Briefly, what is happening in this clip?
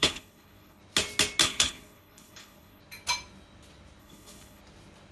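A spatula knocking against a stainless steel mixing bowl while clearing cream cheese frosting.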